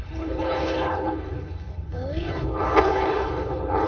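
Approaching Amtrak Coast Starlight locomotive's multi-chime air horn sounding two long blasts as it nears the station, the second starting with an upward slide in pitch before settling into a steady chord.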